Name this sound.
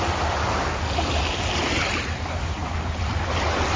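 sea waves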